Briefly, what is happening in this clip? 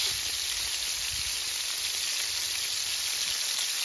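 Whole floured fish frying in hot oil in a shallow pan.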